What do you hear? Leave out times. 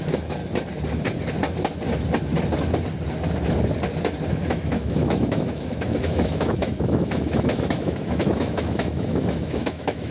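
Metre-gauge passenger train running along the line, its wheels clattering steadily over the rail joints, heard from an open coach window.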